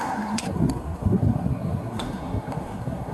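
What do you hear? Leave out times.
Footsteps and movement noise of people walking across a gritty concrete floor.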